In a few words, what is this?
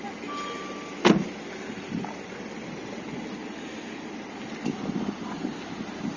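car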